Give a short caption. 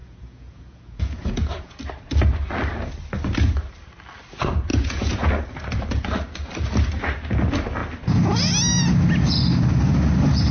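A kitten mewing.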